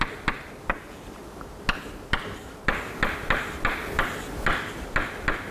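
Chalk tapping and scraping on a blackboard as a formula is written: a run of short sharp taps, with a brief pause about a second in, then quicker taps of about three a second.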